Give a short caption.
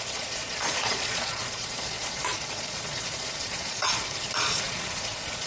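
A metal spoon stirring chicken and potato curry in a kadai over a steady low sizzle.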